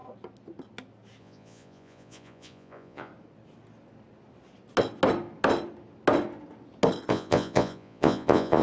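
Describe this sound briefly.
A wooden-handled stirring tool knocking and clinking against the inside of a small metal can of screen-printing ink, as the ink is mixed with its catalyst and retarder. A few light clicks come first.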